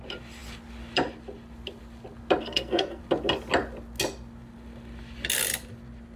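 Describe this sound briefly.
Socket ratchet wrench clicking in short bursts, with pauses between them, as the mounting bolts of a pillow-block bearing are tightened, along with metal clinks of the wrenches against the bolts and steel frame.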